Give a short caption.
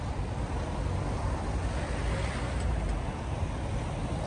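Street traffic: cars driving over cobblestone roads, a steady rumble of engines and tyres that swells several times as vehicles pass close by.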